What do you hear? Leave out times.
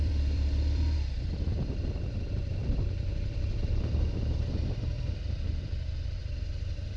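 Motorcycle engine running at low town speed, heard from on board the bike as a steady low rumble.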